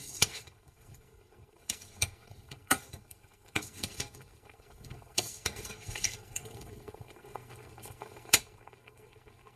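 Metal spoon stirring beef chunks, mushrooms and onion in a stainless steel stockpot, with irregular clinks and scrapes against the pot, the sharpest about eight and a half seconds in, over a faint sizzle of the food cooking.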